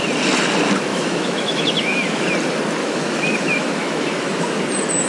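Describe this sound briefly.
Steady rush of a fast-flowing river.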